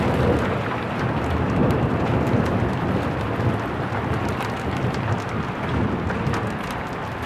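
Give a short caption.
Thunderstorm rain pattering steadily, with many sharp ticks of single drops striking.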